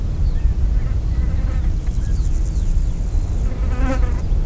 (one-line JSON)
{"title": "Alprech creek", "date": "2009-07-18 15:00:00", "description": "Summer afternoon on a promontory next to the seashore, with crickets, birds, a large plane up high and a toy plane near.", "latitude": "50.69", "longitude": "1.56", "altitude": "17", "timezone": "Europe/Paris"}